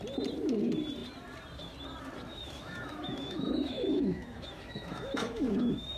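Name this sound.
pigeon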